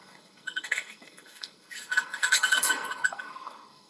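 Rubber breathing hose being unscrewed from the threaded metal chin port of a GP-5 gas mask: a few clicks about a second in, then a quick run of scraping clicks and squeaks.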